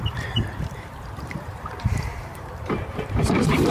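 Sea-Doo personal watercraft's engine running low and quiet, then revving up sharply near the end as its jet pump throws water out behind.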